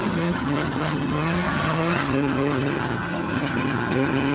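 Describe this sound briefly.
Ski-Doo snowmobile's two-stroke engine held at high revs.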